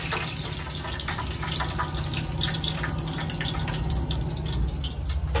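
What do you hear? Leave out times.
Chicken pieces deep-frying in a pot of hot oil.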